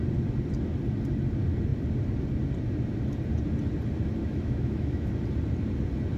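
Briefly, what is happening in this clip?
Steady low rumble of a moving car's engine and tyres, heard from inside the cabin.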